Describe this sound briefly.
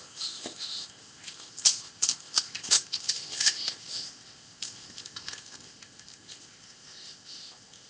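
Close-miked eating sounds.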